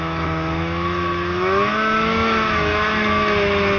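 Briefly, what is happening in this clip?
Arctic Cat M7 snowmobile's two-stroke engine revving up and down in repeated surges.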